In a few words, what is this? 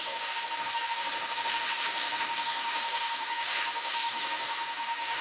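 pet dryer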